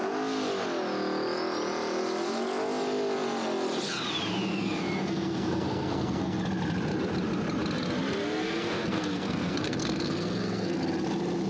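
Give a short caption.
Drag-racing cars' engines revving and accelerating hard down the strip, the engine note climbing and dropping again and again through the gears.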